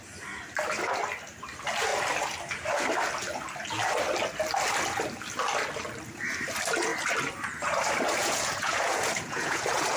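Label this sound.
wading footsteps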